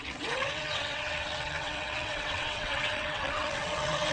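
4DRC S3 RC speed boat's brushed electric motor whining, rising in pitch in the first second and then holding a steady tone as the boat runs. Algae picked up from the pond is fouling it, which the owner says is definitely affecting its performance and making it bog down.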